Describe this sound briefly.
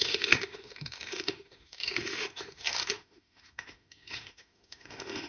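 Close-up biting and chewing of a raw green pepper stuffed with labneh and cheese-flavoured Doritos chips.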